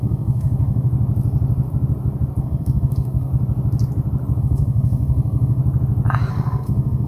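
A person chewing with the mouth closed while eating, with faint wet clicks and smacks, over a steady low rumbling hum. Two brief louder noises come near the end.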